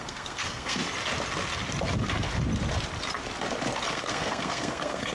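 Irregular rattling and knocking from inside a logging truck's cab as it jolts along a rough gravel logging road, with a low rumble that swells about one and a half seconds in.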